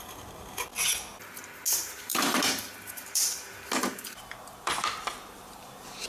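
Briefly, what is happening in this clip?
A steel scriber scratching layout lines into a blue-coated metal workpiece along a 3D-printed plastic template, with knocks from the clamp and hand tools being handled. The sounds are a handful of short, irregular scrapes and clacks.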